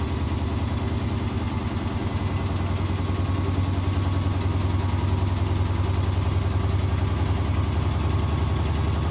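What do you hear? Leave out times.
Morris front-loading washing machine on its spin cycle with an unbalanced load.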